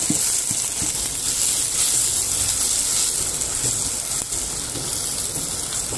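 Chopped tomato and onion sizzling in hot oil in a steel kadai as a silicone spatula stirs them: a steady frying hiss with a few light knocks.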